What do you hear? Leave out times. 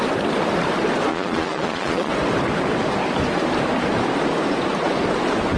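Shallow river rapids rushing steadily around a kayak's hull, with a few small splashes.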